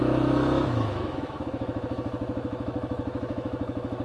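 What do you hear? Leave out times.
Yamaha XT250's single-cylinder four-stroke engine pulling away.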